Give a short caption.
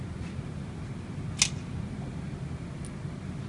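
A few light metallic clicks as a revolver is handled and loaded with cartridges.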